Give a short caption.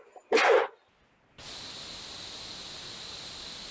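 A faint murmur.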